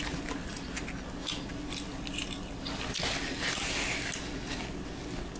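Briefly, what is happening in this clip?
Scattered clicks, knocks and rustles of things being handled at a dinner table, including a paper towel, with some eating sounds. A steady low hum runs underneath.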